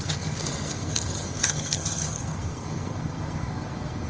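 Dry leaf litter crackling and rustling in a few short bursts as macaques scuffle over a coconut husk, over a steady low rumble.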